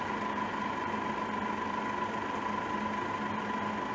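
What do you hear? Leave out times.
WMW Heckert FQW 400 T NC universal milling machine running under power: a steady mechanical hum with a constant high whine.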